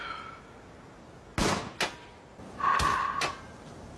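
A single rifle shot about one and a half seconds in, a lighter click half a second later, then a short metallic ring near the end.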